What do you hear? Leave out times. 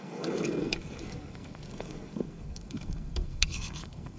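Eating sounds from a meal on a mat: a metal spoon clinking and scraping on a plate and plastic bags rustling, as scattered small clicks and scrapes. Wind rumbles on the microphone at times.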